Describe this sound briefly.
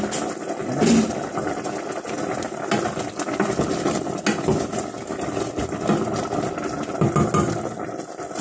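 Wooden spoon stirring food in a steaming stainless-steel stockpot, with a few knocks and scrapes against the pot over a steady simmering.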